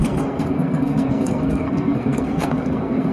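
Eating sounds: quiet chewing and a few light clicks of a plastic fork against a disposable plate, over a steady low hum.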